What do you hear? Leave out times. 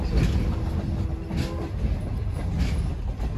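Railroad passenger coach rolling along behind steam engine 89: a steady rumble of wheels on the rails with scattered clicks from the rail joints.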